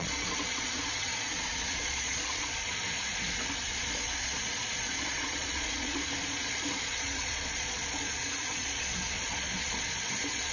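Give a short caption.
Water running steadily from a tap into a sink.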